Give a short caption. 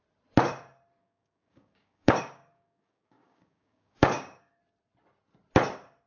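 Bread dough slammed down hard onto a wooden table again and again during kneading.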